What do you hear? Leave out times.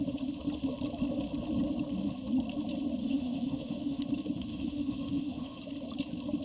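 Steady underwater water noise picked up by a submerged camera, a dense low rush with scattered small clicks.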